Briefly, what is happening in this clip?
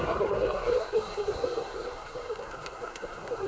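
A scuba diver breathing through a regulator underwater.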